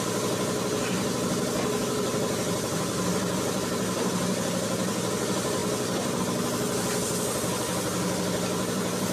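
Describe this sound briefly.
Steady mechanical drone of a running motor.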